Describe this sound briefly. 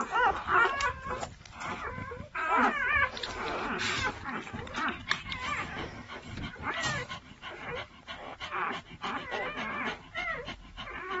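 Six-day-old puppies squeaking and whimpering as they nurse: a continual run of short, wavering high-pitched cries.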